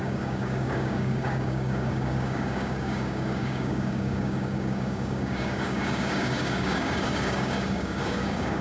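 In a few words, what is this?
reversing alarm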